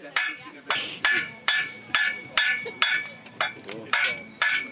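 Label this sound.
hammer and anvil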